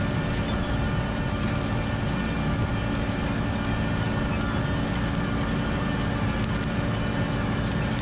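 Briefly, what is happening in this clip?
A planter's row units running through wheat stubble, no-till planting soybeans, heard close up together with the tractor pulling it: a loud, steady mechanical rumble and rattle with a constant hum underneath.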